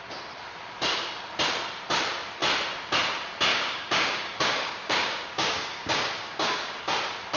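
Steady knocking, about two sharp strikes a second, each dying away quickly, stopping near the end.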